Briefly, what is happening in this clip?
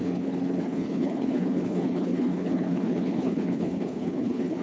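Cabin noise of a SpiceJet Bombardier Q400 turboprop airliner in flight: the engines and propellers make a steady drone with a low, even hum, heard from inside the cabin.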